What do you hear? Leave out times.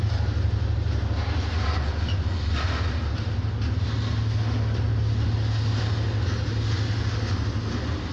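Freight train of covered hopper wagons rolling past close by: a steady, loud, low rumble, with wheel clatter over the rail joints now and then.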